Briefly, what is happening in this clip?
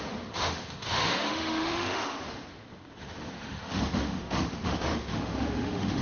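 Rock bouncer buggy engines revving hard in repeated bursts as they climb a rocky ledge, the pitch rising and falling again and again, with many sharp knocks along the way.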